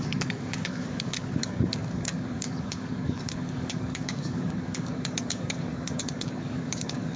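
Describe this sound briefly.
Garden hose, boosted by a half-horsepower surface pump, spraying water onto vegetable beds: a steady low hum with many scattered crackling ticks.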